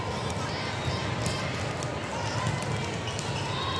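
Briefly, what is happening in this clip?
Volleyball-hall ambience: balls thudding and bouncing on the courts amid indistinct voices of players and spectators, carrying in a large hall.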